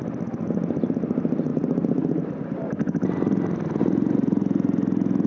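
Royal Enfield single-cylinder motorcycle engine, breathing through an aftermarket Dolphin silencer, running under way with a steady, rapid beat of exhaust pulses. It gets louder about three and a half seconds in as the bike picks up.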